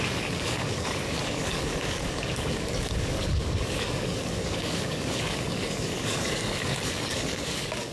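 Bacon sizzling in an aluminium frying pan on a camping stove, a steady crackling hiss, with a few light clicks of a spatula against the pan as the rashers are turned.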